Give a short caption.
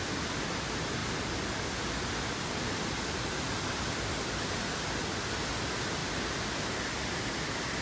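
Steady rush of a waterfall.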